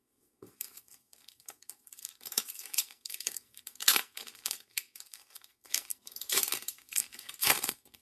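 Foil wrapper of a Pokémon trading card booster pack crinkling and crackling in the hands as it is torn open, starting about half a second in, with a few louder crinkles.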